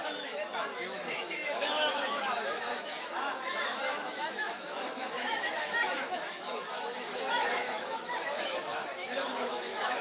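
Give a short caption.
Crowd of spectators chattering, many voices talking over one another at once.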